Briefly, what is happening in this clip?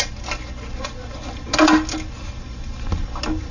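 Scattered light clicks, taps and a few sharper knocks of a timing cover being pried and worked loose from a V8 engine block.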